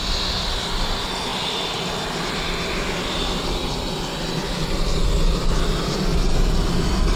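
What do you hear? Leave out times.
Air Tractor AT-802AF Fire Boss's turboprop engine and propeller running as the floatplane taxis: a steady drone with a thin high whine, swelling and easing in level.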